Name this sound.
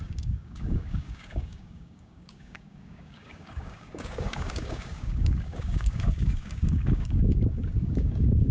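water splashing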